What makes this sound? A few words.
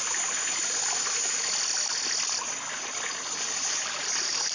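insects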